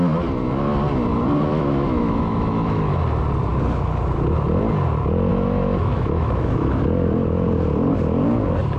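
Yamaha YZ250FX dirt bike's 250 cc single-cylinder four-stroke engine being ridden hard, its revs rising and falling every second or so through throttle and gear changes.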